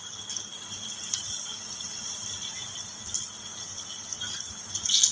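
Besan-battered potato slices deep-frying in hot oil in a kadhai on a high flame: a steady sizzle with scattered crackles, briefly louder about five seconds in.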